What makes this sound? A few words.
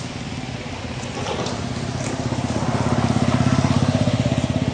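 motorbike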